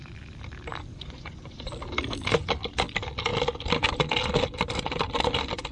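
Live shrimp jumping and flicking inside a trap, a rapid, irregular clicking and tapping that starts about one and a half seconds in.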